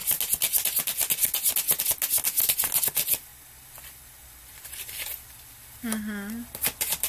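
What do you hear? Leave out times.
A deck of tarot cards being shuffled by hand.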